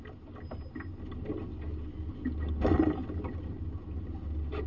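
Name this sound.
outboard motor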